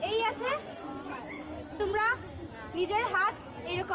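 Young girls' voices: three loud, high-pitched calls with sharply bending pitch, about half a second, two seconds and three seconds in, over a low background of group chatter.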